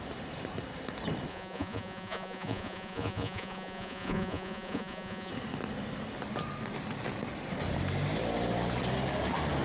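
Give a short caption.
Steady rain falling.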